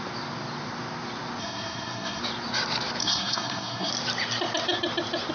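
Dog lunging and snapping at a bumblebee: a quick run of jaw clicks and short pitched huffs, starting about two and a half seconds in and densest near the end.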